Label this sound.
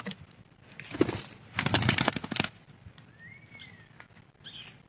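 parakeet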